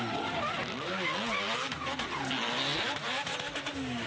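Nissan Silvia S15 drift car sliding with tyres squealing, its engine revving up and down again and again as the throttle is worked.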